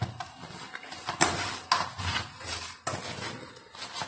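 A hand squishing and mashing a soft mix of boiled potato, breadcrumbs and gram flour in a stainless-steel bowl, in irregular faint squelches.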